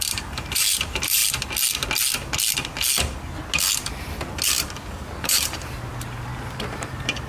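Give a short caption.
Hand ratchet wrench clicking in quick runs of strokes, with pauses between the runs, as the screws holding the short shifter's base are tightened.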